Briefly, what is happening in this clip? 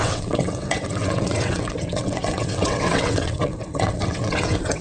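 Slotted spatula stirring chicken and cream in a clay matka pot, the sauce sizzling and bubbling, with scattered knocks of the spatula against the pot.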